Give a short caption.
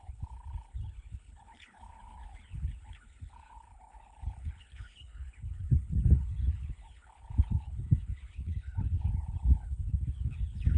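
Bush ambience: a steady high hiss and a call repeated in short evenly spaced notes.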